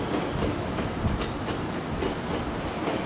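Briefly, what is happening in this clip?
A train running on rails, its wheels clacking over the rail joints.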